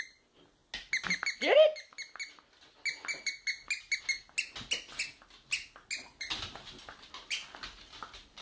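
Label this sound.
squeaky toy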